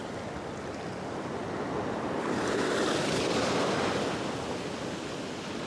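Ocean waves breaking and washing over a rock ledge. One surge builds about two and a half seconds in, peaks soon after, then eases off.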